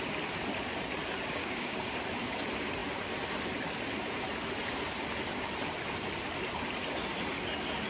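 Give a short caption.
A river's water flowing in a steady, unbroken rush.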